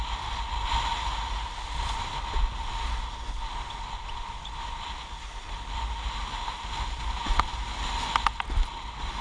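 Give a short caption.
Windsurf rig sailing fast through a rough, choppy sea in strong wind: wind buffeting the action camera's microphone over the rush of water under the board.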